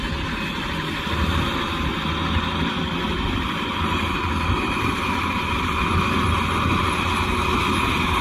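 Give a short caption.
Kubota M6040SU tractor's diesel engine running steadily under load as it drives a rotavator through wet mud.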